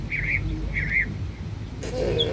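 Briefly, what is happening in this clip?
Small birds chirping and singing.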